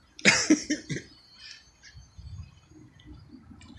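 A man coughing: a quick run of about four coughs, the sign of someone who is unwell.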